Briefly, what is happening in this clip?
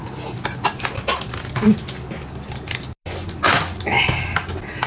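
Eating utensils clicking and scraping against bowls and plates during a meal: scattered light clicks at an uneven pace.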